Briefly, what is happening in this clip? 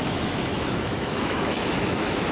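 Ocean surf washing onto the beach, a steady rush, with wind buffeting the microphone.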